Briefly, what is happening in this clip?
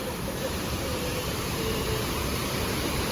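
Waterfall cascading over rock terraces: a steady, even rush of falling water.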